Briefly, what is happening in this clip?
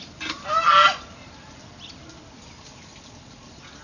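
Domestic fowl calling over and over in short honks and clucks, like geese and chickens.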